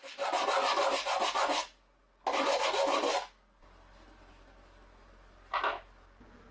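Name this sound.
hand sanding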